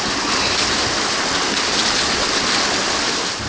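Shallow mountain creek flowing, a steady rushing of water. Near the end a low steady hum comes in.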